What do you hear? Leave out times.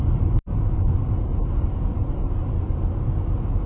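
Steady low rumble of tyre and wind noise inside a car cruising at highway speed, about 70 mph.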